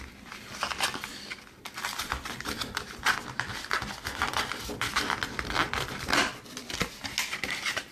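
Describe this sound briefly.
Hands opening the envelope-style flap of a cardboard box.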